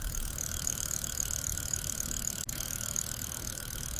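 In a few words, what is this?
fidget spinner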